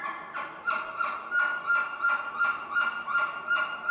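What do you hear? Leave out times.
Elk bugle.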